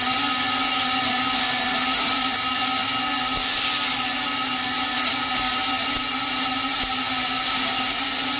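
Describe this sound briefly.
Robotic arc welding of a water heater tank seam: a steady hiss and crackle from the welding arc over a constant hum.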